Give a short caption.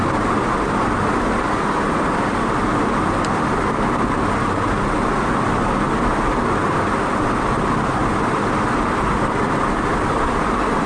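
Steady hiss with a faint hum: the room and microphone background noise.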